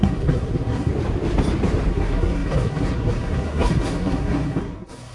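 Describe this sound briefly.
A train running over the rails with a steady rumble and scattered clacks from the rail joints.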